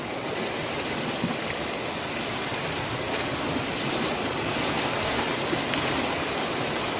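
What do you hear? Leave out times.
Sea waves washing over and splashing among shoreline rocks: a steady hiss of surf, with a few slightly louder splashes.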